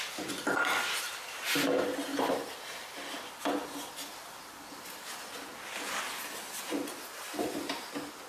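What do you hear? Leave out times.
A series of light knocks and scrapes of wood being handled.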